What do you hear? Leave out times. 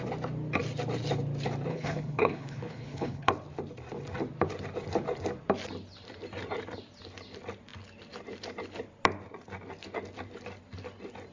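Stone pestle (ulekan) crushing and grinding chilies, tomatoes, shallots and garlic against a stone mortar (cobek) to make sambal.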